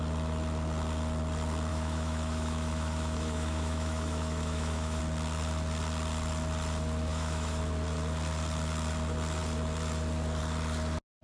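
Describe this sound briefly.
Motorized fishing kayak's motor running steadily at a constant pitch while under way, with water noise from the moving hull.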